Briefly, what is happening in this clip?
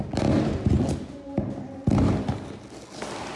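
A cardboard shipping box being cut open: a knife slitting the packing tape, with irregular scraping and rustling of the cardboard and thumps as the box is handled.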